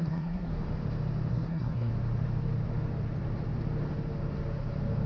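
MAN truck's diesel engine running at a steady pitch while the truck drives, a constant low hum.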